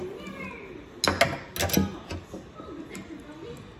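A few sharp metal clicks and taps as a nut driver loosens the 10 mm bolt holding a small-engine carburetor's float bowl, bunched together a little over a second in.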